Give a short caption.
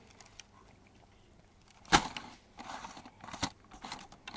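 Wrapper of a mini ice cream cone being torn and peeled off by hand, in several bursts of crinkling and tearing.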